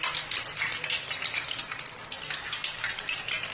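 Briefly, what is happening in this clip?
Potato and gram-flour paste deep-frying in hot cooking oil as it is piped in from a cut plastic bag: a steady, dense sizzling crackle of many small pops.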